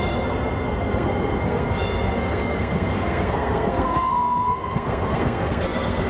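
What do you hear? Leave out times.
DART light rail train pulling out and rolling past with a steady running rumble.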